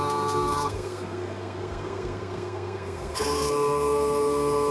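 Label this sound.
MIG welder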